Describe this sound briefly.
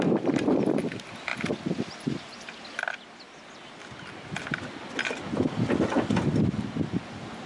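Irregular metal knocks and clanks from people handling a rail draisine and its trailer.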